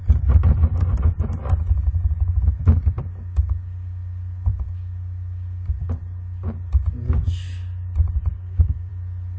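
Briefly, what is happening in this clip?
Computer keyboard keys clicking as someone types, in irregular runs.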